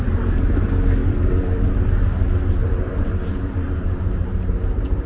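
Street traffic: vehicle engines running and passing close by, with a steady low rumble and engine hum.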